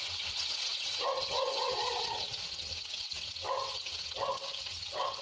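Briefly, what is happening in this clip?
Paneer cubes sizzling steadily as they shallow-fry in hot oil in an aluminium kadai, with a metal spatula knocking and scraping against the pan now and then in the later part.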